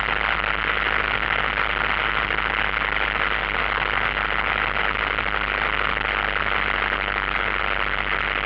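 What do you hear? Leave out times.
Single-engine light aircraft's piston engine and propeller droning steadily, heard from inside the cockpit.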